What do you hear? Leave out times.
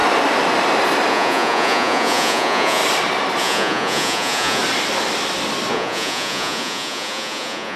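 R42 subway train pulling into an underground station and braking. A loud, even rumble of wheels on rail carries a high whine that falls in pitch as the train slows.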